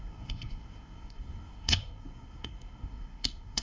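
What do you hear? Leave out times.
A few sharp, short clicks in a quiet room.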